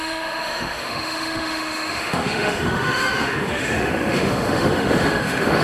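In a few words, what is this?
RC helicopter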